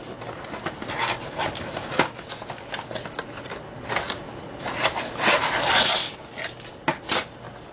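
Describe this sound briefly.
Small paperboard game box being opened and emptied by hand: scattered clicks, taps and rustles of card flaps and plastic pieces.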